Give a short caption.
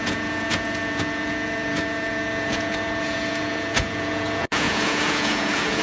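Horizontal hydraulic baler running: a steady hum from its hydraulic pump and motor, with scattered sharp cracks and snaps from material being compressed in the baling channel.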